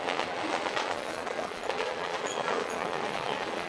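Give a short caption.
Freight train cars, multi-level autoracks, rolling past with their wheels clicking over rail joints in a steady clickety-clack.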